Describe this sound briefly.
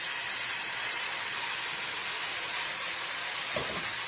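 Blended red chile sauce poured through a mesh strainer into hot oil in a stainless steel pot, sizzling as it begins to fry.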